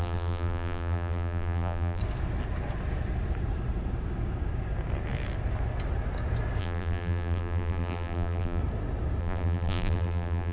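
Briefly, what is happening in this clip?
Power windows of a 2018 Hyundai Avante AD being worked from the door switches.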